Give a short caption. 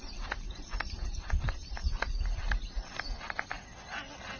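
Steady high-pitched insect drone from the surrounding tropical forest.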